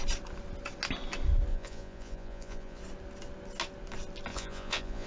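Small paintbrush dabbing and spreading PVA glue over a plastic model deck part: faint scratching with a few light clicks.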